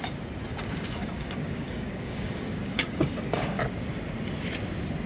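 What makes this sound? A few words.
dipstick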